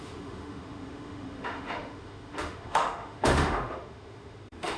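A door being opened and shut: a few short knocks and scrapes, the loudest about three and a half seconds in, over a steady low hum.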